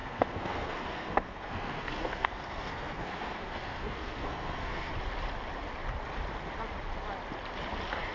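River water rushing and splashing around a boat on the river, with wind buffeting the microphone. Two sharp knocks, about one and two seconds in.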